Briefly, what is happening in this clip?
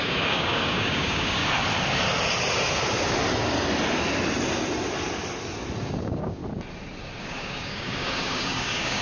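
Airliners passing low overhead on approach, in a string of short clips.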